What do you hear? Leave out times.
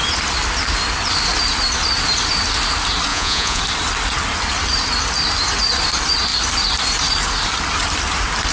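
Steady rain falling, with many individual drops ticking through it and a high chirping that comes and goes in the background.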